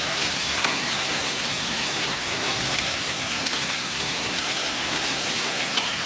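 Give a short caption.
Heavy rain mixed with hail pelting the street, lawn and house in a steady, dense hiss, with a few sharper hailstone ticks standing out.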